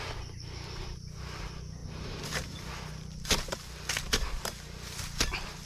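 Oil palm frond pruning with a sharp dodos chisel on a pole: a run of sharp knocks and scrapes as the blade strikes and cuts into frond bases, loudest about halfway through, over a steady low rumble.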